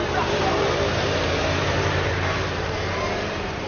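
A car's engine running close by as the car moves slowly past, a steady low hum that eases off toward the end, over street noise and voices.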